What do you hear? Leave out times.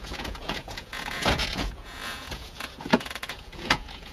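Plastic dashboard of a Mercedes-Benz W202 C-Class being forced loose and pulled out by hand: irregular knocks, clicks, creaks and scrapes of plastic trim against the car's interior.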